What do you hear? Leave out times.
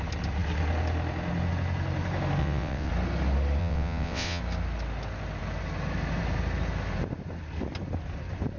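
A vehicle's engine runs at low speed, with a steady low rumble.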